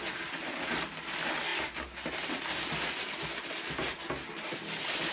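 Clear plastic packaging bag crinkling and rustling as it is pulled off a slim flatbed scanner, a continuous crackle with sharp snaps now and then.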